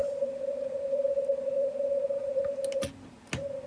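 Yaesu FTdx5000MP receiver audio on the 17 m CW band: a steady tone near 600 Hz over faint hiss, with no audible Morse keying. About three seconds in, the tone cuts out for half a second between two sharp clicks, as the operator switches antennas.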